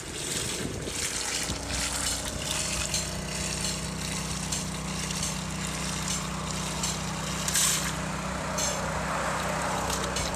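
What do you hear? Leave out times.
Small engine of a sealcoat tank-and-pump rig running steadily while liquid sealer is pumped through a hose wand into a bucket.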